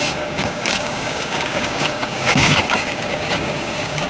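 Handling packaged die-cast toy cars: a few light taps, then a sharp knock about two and a half seconds in, followed by a couple of quicker clicks.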